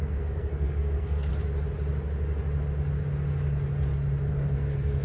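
Steady drone of a city transit bus under way, heard from inside the passenger cabin: a low engine hum with road noise.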